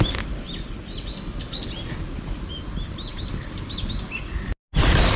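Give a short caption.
Small birds chirping repeatedly in woodland.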